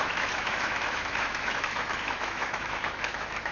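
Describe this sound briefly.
A large congregation applauding.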